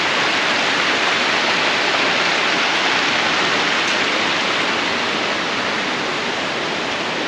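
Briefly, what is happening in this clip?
Steady, even rush of water falling at a waterfall.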